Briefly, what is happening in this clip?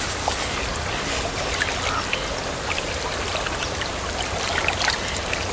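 Gentle running water: a steady trickling hiss with many small splashes and drips scattered through it.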